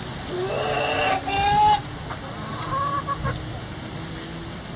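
Chickens calling: one bird gives a long call about half a second in that rises in pitch and is loudest near its end, and a shorter call follows about three seconds in, over a steady hiss of rain.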